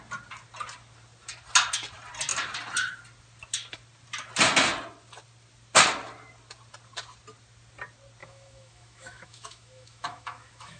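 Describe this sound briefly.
Metal tri-fold motorcycle-ramp panels of a fold-out camper patio clanking and rattling as they are folded up on their hinges: a run of metallic knocks and clatters.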